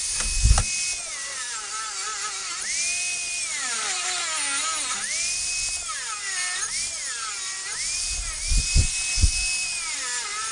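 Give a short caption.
Angle grinder grinding facets onto a steel demolition chisel, its motor whine repeatedly dipping in pitch as the disc bites and rising again when eased off, over a gritty grinding hiss.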